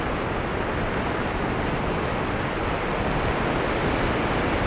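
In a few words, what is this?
wind noise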